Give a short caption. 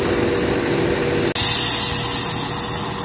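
CrossCountry Class 170 Turbostar diesel multiple unit coming through the station: a rising rumble of wheels on the rails with a strong hiss.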